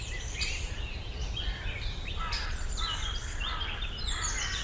Königsheide, Berlin - spring morning ambience
Königsheide, Berlin, spring morning forest ambience at the pond, distant city sounds
(Sony PCM D50 DPA4060)